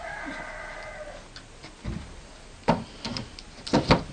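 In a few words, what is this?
rooster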